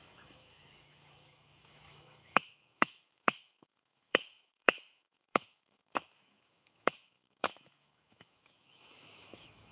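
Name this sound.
knife batoning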